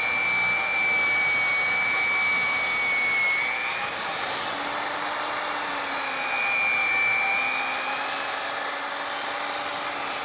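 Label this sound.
miter saw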